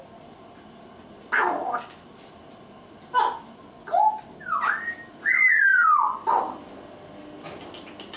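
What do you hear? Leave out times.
Congo African grey parrot vocalizing.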